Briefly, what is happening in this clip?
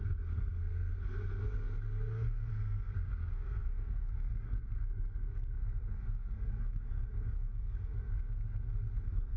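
Mk3 Volkswagen Golf on the move, heard from a camera on its flank: heavy wind buffeting on the microphone, caused by the roof racks, over engine and road noise.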